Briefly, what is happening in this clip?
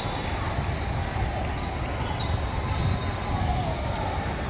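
A basketball being dribbled on an indoor court, with the steady chatter of spectators and players around it in a large hall.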